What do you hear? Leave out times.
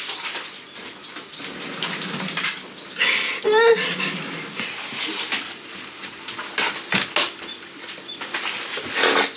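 A woman crying hard.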